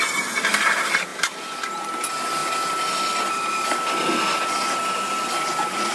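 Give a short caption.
Rust being scraped and wire-brushed off cast-iron drill press parts, in several short clips with abrupt cuts between them.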